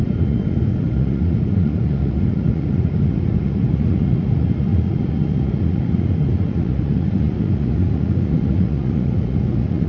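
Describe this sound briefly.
Cabin noise of a jet airliner in flight: the steady low rumble of its turbofan engines and airflow heard from inside the cabin, with a faint steady high whine over it.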